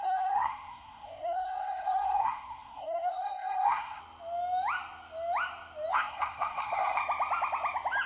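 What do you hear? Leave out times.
Gibbons singing. A run of long whoops slides up in pitch.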